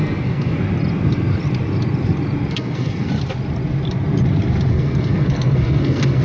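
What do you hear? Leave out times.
A car driving, heard from inside the cabin: steady road and engine noise.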